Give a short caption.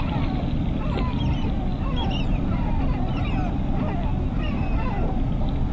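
A flock of birds calling in a continuous chatter of short calls, over a steady low rumble.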